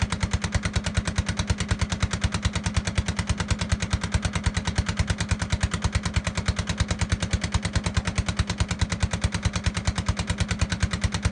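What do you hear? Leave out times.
Lister LR1 single-cylinder air-cooled diesel catching on a cold start.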